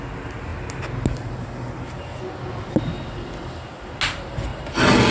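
Two sharp knocks on a plywood cabinet door about two seconds apart, then a brief scuff and a half-second rubbing noise near the end, as the wood is handled.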